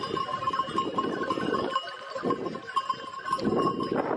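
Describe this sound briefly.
Bells on grazing sheep and goats ringing steadily, over close rustling through plants.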